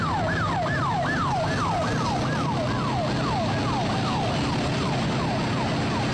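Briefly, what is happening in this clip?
Emergency sirens.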